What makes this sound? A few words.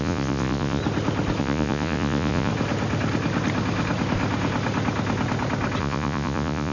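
boat engine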